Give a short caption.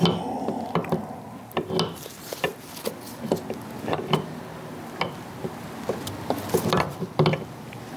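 Power steering pump being worked by hand onto a Cummins vacuum pump: irregular clicks, knocks and rubbing of metal and plastic parts as it is jiggled to line up the drive dogs and pushed through the seal.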